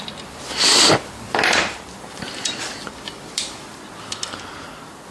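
Small metal bow parts being handled as a Picatinny rail mount is worked off a compound bow's riser: a brief rustle about half a second in, then a sharp clatter of metal clicks, followed by a few scattered light ticks.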